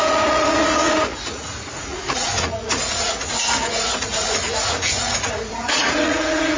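Epson inkjet printer printing: a steady motor whine that stops after about a second, then irregular whirring of the print mechanism with two sharp clicks, the louder about six seconds in, and the whine starting again near the end.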